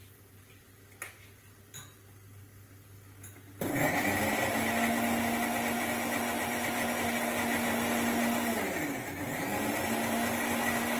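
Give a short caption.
Electric mixer grinder with a steel jar grinding tomato and coriander chutney: a few light clicks.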